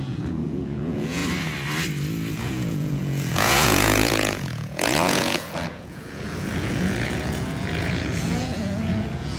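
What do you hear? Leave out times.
Motocross dirt-bike engines revving on a track, pitch rising and falling again and again as the riders open and close the throttle over the jumps.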